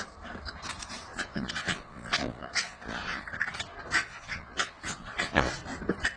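A man chewing and lip-smacking as he eats goat meat off the bone with his hands: irregular mouth clicks and smacks, several a second.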